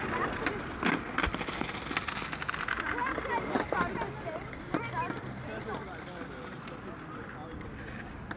København, Denmark - Skateboarders
On a big hill streaked with curved lines (it's superb), skateboarders playing during a sunny afternoon.
16 April 2019, 15:20